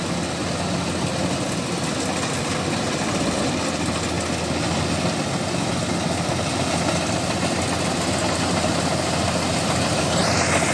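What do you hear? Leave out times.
Kubota DC-105X combine harvester's diesel engine running while it harvests rice.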